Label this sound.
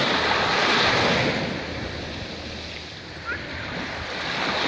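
ocean waves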